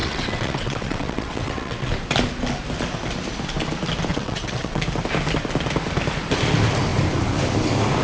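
Steady low rumbling background noise outside an airport terminal entrance, with a few sharp clicks. It grows a little louder about two-thirds of the way through.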